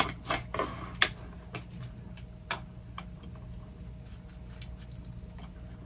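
Small clicks and crackles of a cheeseburger being gripped and pulled apart with long acrylic nails: a quick run of clicks in the first second or so, then sparser ones, over a steady low hum.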